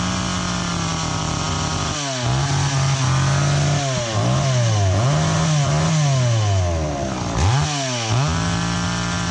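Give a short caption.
Poulan 2000 two-stroke chainsaw, its carburetor freshly rebuilt, running on the bench.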